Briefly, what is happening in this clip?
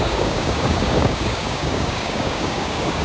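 Steady, loud rush of a large waterfall heard from its brink, the heavy water falling and breaking into spray. Wind buffets the microphone at times, adding uneven low swells.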